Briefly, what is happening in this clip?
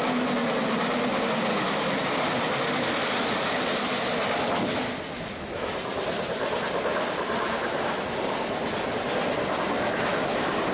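GWR Castle class 4-6-0 steam locomotive No. 5043 working a departing train towards and under the bridge.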